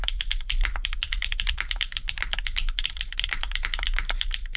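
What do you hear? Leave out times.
Fast, continuous typing on a Neo70 mechanical keyboard fitted with stock BSUN Sarokeys Strawberry Wine V2 linear switches, GMK keycaps and a gasket-mounted aluminium plate with no foam. The key clacks come in a dense run.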